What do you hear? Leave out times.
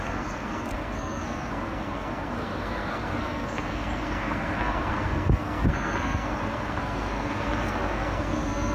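A diesel-hauled freight train approaches and passes.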